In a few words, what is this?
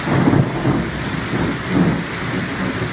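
thunder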